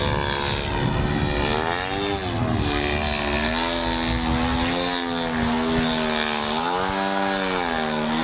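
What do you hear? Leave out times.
Radio-controlled model airplane's engine and propeller in aerobatic flight.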